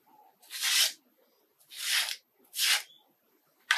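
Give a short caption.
A razor scraping over a foam-lathered scalp in short strokes: about eleven quick scratchy hisses with brief pauses between them.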